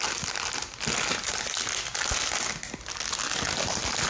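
Plastic blind bag crinkling in a child's hands as he works at opening it, on and off with short pauses about one and three seconds in.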